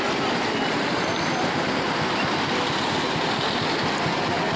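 Steady outdoor background hiss with no clear single source, broken by a few faint clicks.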